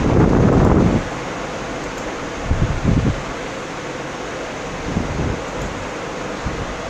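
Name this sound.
microphone noise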